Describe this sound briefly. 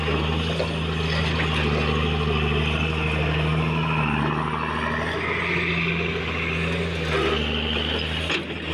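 Komatsu PC200 hydraulic excavator's diesel engine running steadily under working load as the boom and bucket dig and swing, with a higher whine that swells and fades.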